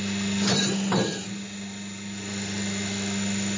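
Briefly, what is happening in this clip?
Double-die paper plate making machine running with a steady electric hum.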